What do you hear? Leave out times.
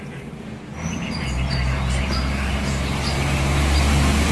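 A motor vehicle's engine running close by.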